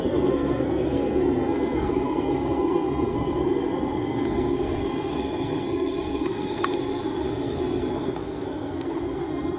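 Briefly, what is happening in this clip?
Scale radio-controlled hydraulic excavator (a Kobelco SK350 model) running, its hydraulic pump motor whirring steadily as the arm and bucket work.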